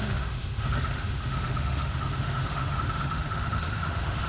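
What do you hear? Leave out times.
Diesel-electric locomotive of class CC 201 (a GE U20C) running light as it draws away: a steady low engine drone.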